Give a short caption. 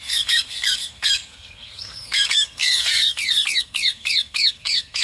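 Rose-ringed parakeet squawking.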